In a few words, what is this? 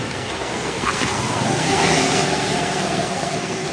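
vehicle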